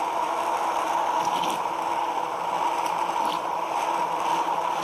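Cuisinart SmartStick CSB-77 hand blender switching on and running steadily with a whirring motor and an even whine, its blade submerged in a beaker of oil-and-vinegar dressing being emulsified.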